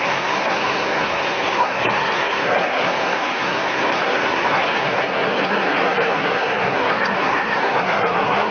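Model trains running on an exhibition layout: a steady noise of wheels rolling on the track as long rakes of wagons and coaches pass close by.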